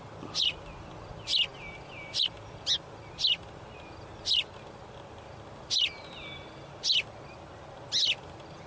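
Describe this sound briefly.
Small bird chirping.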